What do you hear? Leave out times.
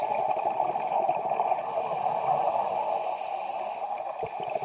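Scuba diver breathing through a regulator underwater.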